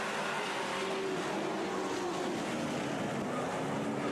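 A pack of dirt-track racing pickup trucks running together around the oval, several engines at once, their pitches sliding slowly lower over the few seconds.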